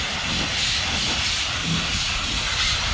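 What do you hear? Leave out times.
Compressed-air paint spray gun with a gravity-feed cup spraying paint: a steady hiss of air and atomised paint.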